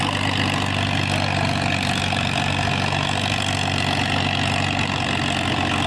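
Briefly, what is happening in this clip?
Farmall tractor engine running steadily while it pulls a weight-transfer sled, its low drone holding an even pitch throughout.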